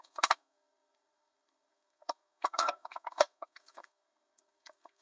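Books being handled on a wooden bookshelf while someone searches through them: a couple of short knocks just after the start, then a run of light taps and clicks from books being shifted and pulled out a couple of seconds in.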